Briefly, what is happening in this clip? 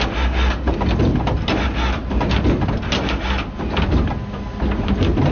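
Rollback tow truck running with a steady engine hum under a long run of irregular metallic clunks and knocks, from the tilted bed being jerked to shake a wrecked car, stuck in gear, loose and off it.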